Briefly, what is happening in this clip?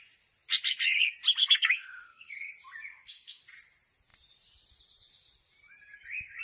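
White-rumped shama singing.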